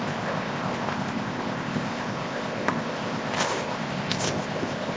An Sanctóir, Ballydehob, Co. Cork, Ireland - World Listening Day 2020 - a sound collage from Ballydehob
A short soundwalk in the secluded nature reserve around the An Sanctóir Holistic Community Centre in the heart of West Cork. Take your ears for a walk. Walk and listen. Listen again. Live. Enjoy!
Munster, Ireland, 18 July 2020